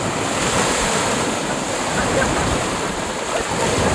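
Small waves breaking and washing up on a sandy shore, a steady rush of surf, with wind on the microphone.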